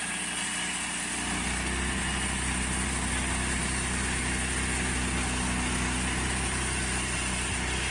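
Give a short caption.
14 HP Kohler engine running a portable band sawmill as the saw head is pushed along its track.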